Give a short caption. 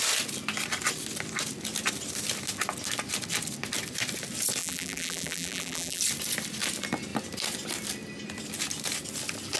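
Scissors snipping through black bubble-wrap plastic, with the plastic crinkling and tearing as it is cut and pulled off a cardboard box, in irregular snips and rustles.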